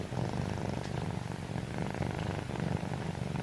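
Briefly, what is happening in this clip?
Kittens purring softly and steadily, a continuous low rumble.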